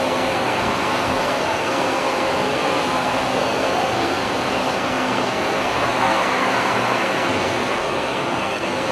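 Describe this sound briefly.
Steady machinery drone with a few held hum tones from the container ship, mixed with wind noise on the microphone.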